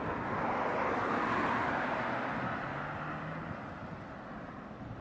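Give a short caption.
A road vehicle passing by.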